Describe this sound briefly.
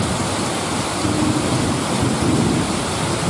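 Heavy rain falling steadily in a downpour.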